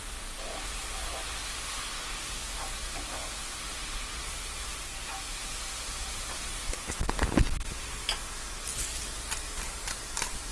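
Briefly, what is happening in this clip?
Sliced mushrooms sizzling and frying in butter in a skillet while being stirred, a steady hiss throughout.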